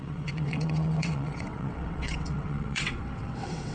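Small plastic clicks and light scraping as a LiPo charger's circuit board is worked out of its plastic case, with a few sharp snaps and the loudest one about three seconds in.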